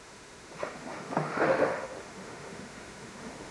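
A few light knocks and a short clatter: a wooden cabinet door and a small plastic pail being handled. There is a sharp knock at the start, a small click about half a second in, and a brief noisy clatter around one and a half seconds in.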